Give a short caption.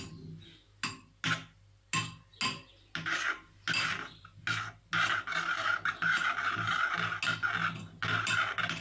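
Metal spoon stirring and scraping a mixture against the sides of a glass bowl: a run of sharp taps and clinks.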